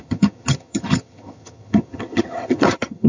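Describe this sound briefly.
Close-up cooking sounds of a Korean melon being prepared: a vegetable peeler scrapes strips of rind off in quick strokes.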